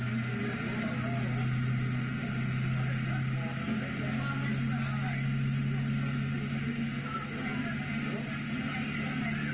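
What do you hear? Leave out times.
Engine of an 8500 lb class pulling truck running hard at high rpm.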